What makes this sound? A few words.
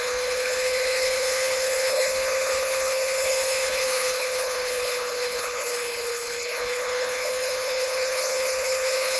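rotary tool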